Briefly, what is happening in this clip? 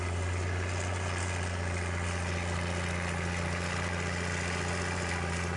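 Caterpillar D6 bulldozer's diesel engine running loud and steady while the dozer pushes dirt with its blade.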